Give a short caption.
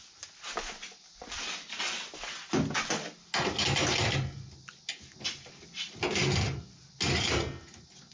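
Irregular metallic clanks, clicks and rattles of hand tools and furnace sheet metal being handled around the blower housing.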